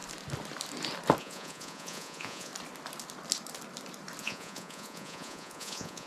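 Footsteps scuffing and crunching on a dry dirt and rock trail, in irregular clicks with one heavier step about a second in.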